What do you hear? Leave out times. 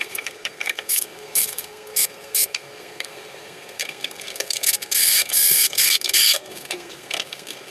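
Cordless drill driving screws into a softwood timber frame in repeated short bursts, with knocks and rubbing of the wood being handled between them.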